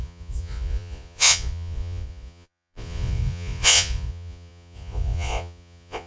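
Metal tweezers clicking against small plastic letter beads as they are picked up and set down on a table: two sharp clicks, at about one and a half and three and a half seconds in, then a couple of fainter ticks, over a low rumble.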